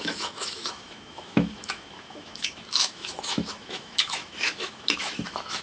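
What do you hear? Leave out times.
Close-miked eating: biting and chewing meat off a roasted chicken leg, with many sharp, irregular wet clicks and crunches.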